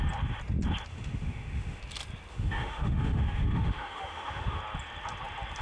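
Wind buffeting the camera microphone in irregular low gusts, strongest about a second in and again around the middle. Over it, a steady mid-range hiss switches on sharply near the start, drops out, and comes back just before the middle, running until near the end.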